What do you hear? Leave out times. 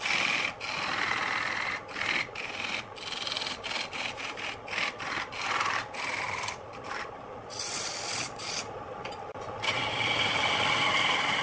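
Turning tool cutting into a wooden blank spinning on a lathe: a continuous scraping, hissing cut, broken by many brief gaps as the tool comes off the wood.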